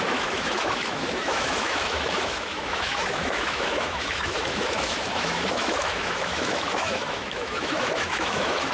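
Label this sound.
sea waves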